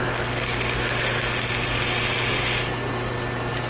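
V3 rebuildable atomizer's freshly wrapped coil firing, the e-liquid on its wet silica wick sizzling as a steady hiss for about two and a half seconds, then cutting off suddenly.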